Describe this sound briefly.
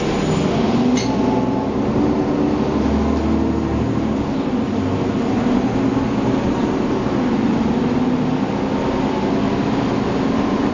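Cabin ride noise of a 2010 Nova Bus LFS city bus under way: a steady drone from the engine and driveline over road rumble.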